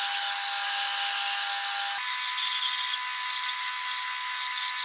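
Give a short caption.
Woodworking power tools working plywood in quick succession, the sound changing abruptly from one machine to the next: a drill press boring with a Forstner bit, a bandsaw cutting out parts, and a disc sander shaping a small piece.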